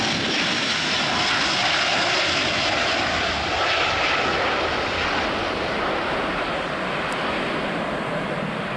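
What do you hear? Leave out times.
Airbus A330-900neo's two Rolls-Royce Trent 7000 turbofans at take-off thrust during the take-off roll and climb-out.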